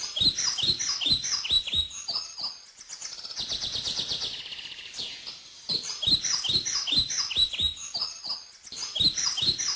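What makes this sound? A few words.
bird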